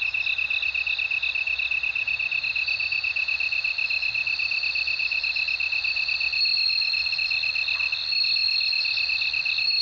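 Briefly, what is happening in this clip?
Japanese bell crickets singing: a steady, pulsed chirring chorus, with louder ringing trills that swell in and fade several times.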